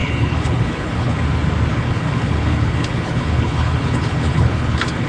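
Light metal-on-metal clinks as a clutch disc and pressure plate are handled against the flywheel: the ringing of a sharp clink dies away at the start, and a fainter click comes about four and a half seconds in, over a steady low background rumble.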